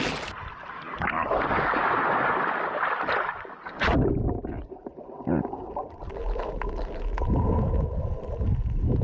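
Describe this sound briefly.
Sea water sloshing and gurgling around an action camera held in and out of the water while snorkeling, in irregular surges.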